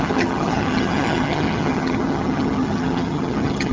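Steady low rumble inside a car's cabin, with a few faint clicks.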